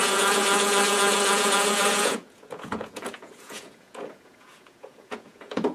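Cordless drill running steadily at one pitch, driving a mounting screw into a PVC electrical box, with the screw turning on without snugging up. The drill stops about two and a half seconds in, a few light clicks and handling knocks follow, and it starts again at the very end.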